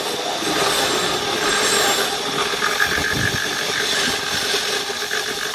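Steady machine hum with a faint tone running through it, and a short sharper noise near the end.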